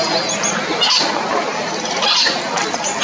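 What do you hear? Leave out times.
Grey francolin (grey partridge) calling.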